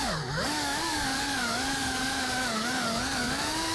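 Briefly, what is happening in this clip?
FPV quadcopter's brushless motors and propellers whining loudly as heard from on board, the pitch rising and falling with the throttle.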